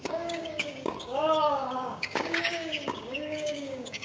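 Tennis ball hit back and forth in a doubles rally on a hard court: about five sharp racket strikes and bounces spaced under a second apart. Between the shots come drawn-out vocal cries, each lasting about half a second.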